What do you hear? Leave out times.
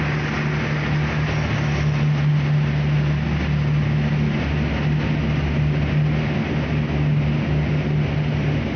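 Diesel-electric locomotive hauling an intercity passenger train through the station.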